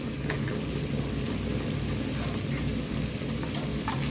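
Butter sizzling steadily as it melts in a hot non-stick wok, with a few faint clicks.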